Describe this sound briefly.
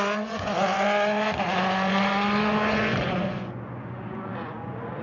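Rally car engines revving hard through the gears, the pitch climbing and dropping back with each shift as the cars race round a tarmac circuit stage.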